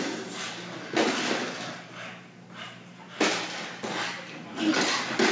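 Plastic toy lawn mower clattering and knocking on a tile floor as an English bulldog shoves it with his head. There are sharp knocks about a second in, again at about three and a half seconds, and near the end.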